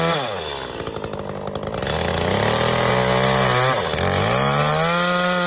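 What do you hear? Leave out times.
Gas chainsaw running at full throttle and cutting through a log, its engine pitch dipping and climbing back a few times as the chain bites and frees in the cut.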